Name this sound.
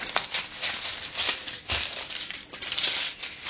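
plastic bag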